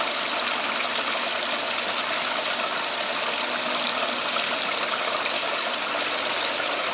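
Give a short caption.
Steady splashing and trickling of running water from the garden koi pond's rock water feature.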